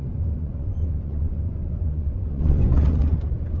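Steady road and engine rumble of a moving vehicle, heard from inside, swelling louder for about a second near three seconds in.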